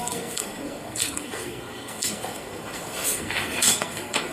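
Wet chewing and lip-smacking from someone eating soft dumplings, with about six short, sharp smacks spread through, the loudest near the end.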